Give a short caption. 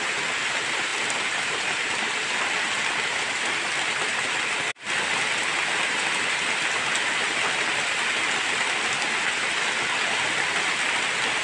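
Heavy rain falling steadily.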